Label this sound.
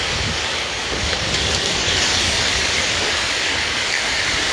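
sea waves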